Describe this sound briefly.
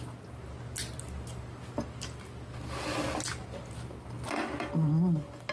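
Close-up chewing and eating sounds.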